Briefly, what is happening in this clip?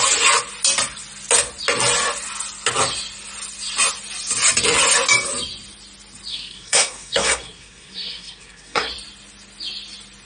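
A wooden spoon stirring tomato paste frying in oil in an aluminium pot, scraping and knocking against the metal sides in irregular strokes over a light sizzle.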